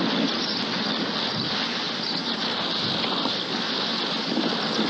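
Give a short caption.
Steady rushing wind noise, with a few faint short tones and light ticks over it.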